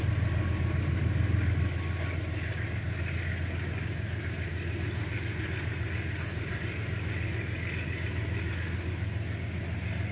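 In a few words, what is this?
freight train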